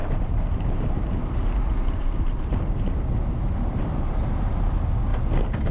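Wind buffeting the microphone of a camera riding along on a moving bicycle: a steady low rumble that holds without letting up.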